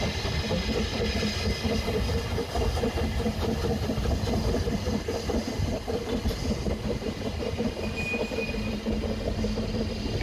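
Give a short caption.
A narrow-gauge steam train passes: the steam locomotive working and its coaches rumbling by in a steady, dense rumble.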